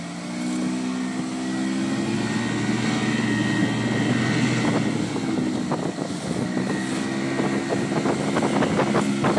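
Motorboat engine running steadily under way while towing a tube, its pitch and loudness rising about half a second in as the boat speeds up, with water splashing and rushing from the wake behind.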